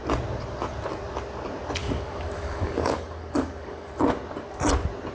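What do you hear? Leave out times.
A person chewing and crunching mouthfuls of Isan papaya salad with fried grasshoppers and dried fish: irregular crisp crunches with wet chewing between them.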